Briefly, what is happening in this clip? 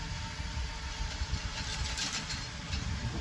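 Small compact tractor's engine running steadily, a low rumble with a faint steady whine above it.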